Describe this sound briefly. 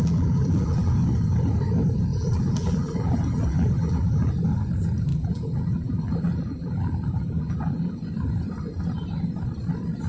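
Airliner cabin noise during climb-out just after takeoff.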